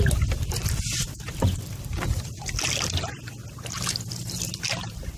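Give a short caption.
Canoe paddle strokes in calm water.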